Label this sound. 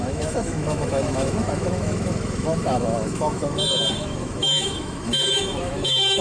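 vehicle horn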